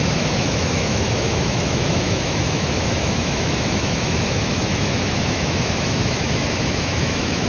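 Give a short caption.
Dhuandhar Falls on the Narmada River: a large waterfall plunging over rock into churning rapids, a steady heavy rush of water.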